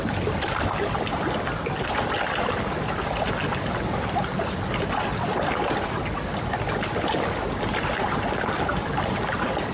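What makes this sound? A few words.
water lapping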